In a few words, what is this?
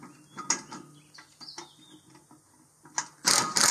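impact driver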